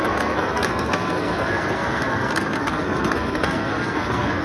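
Model freight train cars rolling along the track, a steady rumble with small clicks from the wheels.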